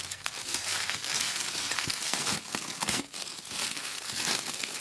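Clear plastic wrapping being pulled and peeled off a cardboard gift box, crinkling and crackling continuously.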